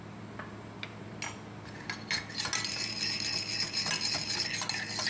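A metal spoon stirring a port-wine reduction briskly in a stainless steel saucepan: rapid clinks and scrapes of spoon against pan with a ringing metallic tone, starting about two seconds in, over a steady low hum.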